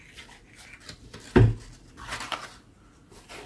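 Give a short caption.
Tissue and paper rustling and crinkling in short bursts as a tissue-wrapped magnet is rubbed around a rifle barrel's muzzle end to pick up steel filings.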